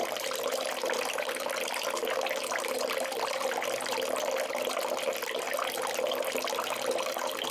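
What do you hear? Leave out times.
Bath tap running, water pouring steadily into a bathtub as it fills.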